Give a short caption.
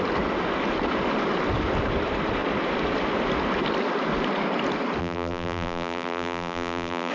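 Steady rush of a shallow creek running over rocks, with wind buffeting the microphone now and then.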